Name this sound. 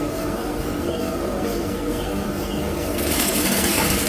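sewing machine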